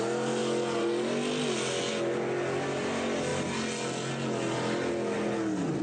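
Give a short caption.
Pickup truck engine revving up and down as it churns through deep floodwater.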